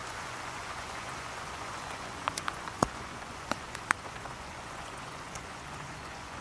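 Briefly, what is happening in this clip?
Water shaken by the wind from wet tree leaves, pattering down like steady rain onto a canvas patio umbrella and the lawn.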